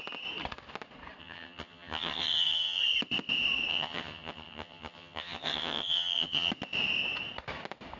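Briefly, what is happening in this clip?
Fireworks display going off: dense crackling and bangs throughout.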